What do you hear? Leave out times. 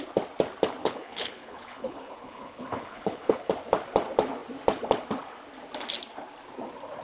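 Machete blade tapping and cutting into thin green bamboo sticks, in quick runs of sharp clicks with short pauses between, over the steady rush of a stream.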